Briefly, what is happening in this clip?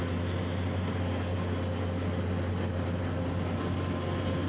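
Small motorcycle engine running steadily under way, with wind rushing over the microphone.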